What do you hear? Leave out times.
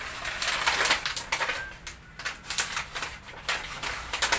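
Sheet of frosted privacy window film crackling and rustling as it is handled, with many sharp crinkles.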